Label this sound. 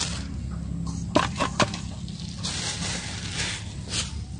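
metal basin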